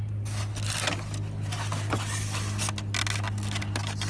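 Scraping and rustling handling noise as a rubber radiator mount is handled, over a steady low hum.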